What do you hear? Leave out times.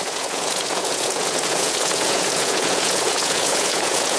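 Rain and gusty wind on the microphone: a dense, crackling rush that grows steadily louder.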